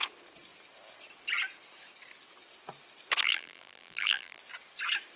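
A series of short, sharp clicks, about five of them spaced roughly a second apart, over a faint background hiss.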